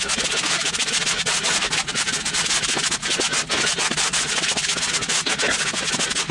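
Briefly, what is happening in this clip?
Soft-edged grout float scraping and rubbing pre-mixed grout across a hexagon tile floor: a continuous rasping with many small clicks and a few sharper knocks.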